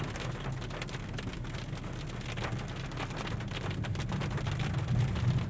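Rain pattering on a car's windshield and body, heard from inside the cabin as many fine ticks, over the steady low rumble of the car driving on a wet road.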